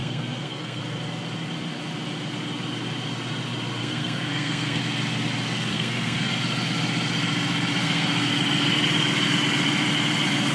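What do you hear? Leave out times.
Ford Coyote 5.0 DOHC V8 swapped into a 1968 Mustang Fastback, idling steadily on its first start-up run.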